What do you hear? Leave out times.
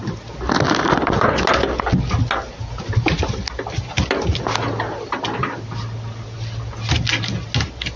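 A fox and a cat tussling on a board: paws scrabbling, tapping and scuffing in quick irregular clicks.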